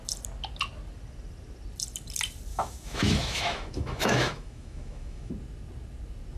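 Cola poured from an aluminium can into a ceramic mug, then a couple of knocks on the table and crunchy rustling as something dry is crumbled into the mug.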